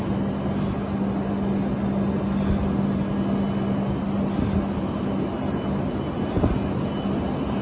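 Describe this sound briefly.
E5 series Shinkansen standing at the platform.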